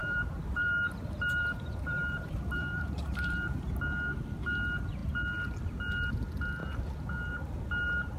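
A vehicle's reversing alarm beeping steadily at one pitch, about one and a half beeps a second, over a low background rumble.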